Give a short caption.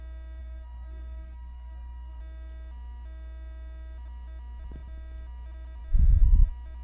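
Steady electrical mains hum on the recording.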